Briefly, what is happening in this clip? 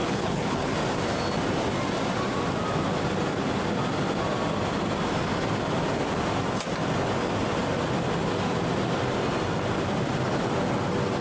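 Tenoning machine for 45° door-frame joints.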